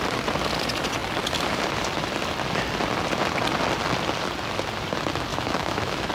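Steady rain falling on the fabric canopy of a fishing umbrella close overhead, a dense hiss of many small drop impacts.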